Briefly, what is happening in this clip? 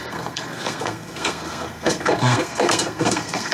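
Scattered metallic clicks and knocks from a VW Beetle door's window glass being worked into place, the glass catching against the window regulator inside the door shell.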